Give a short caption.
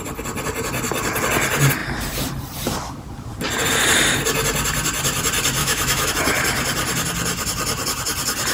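Graphite pencil scratching and shading on drawing paper in faint, irregular strokes.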